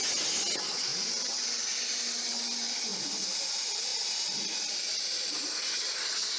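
IndMaf IP1530 CNC plasma cutter giving a loud, steady hiss of arc and air. It drops a little in level about half a second in, and faint sliding tones waver underneath.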